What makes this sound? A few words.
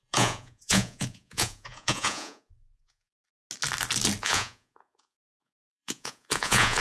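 scissors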